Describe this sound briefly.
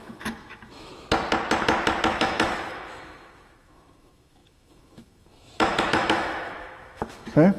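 Soft-faced mallet tapping a workpiece down onto parallels in a milling-machine vise to seat it flat.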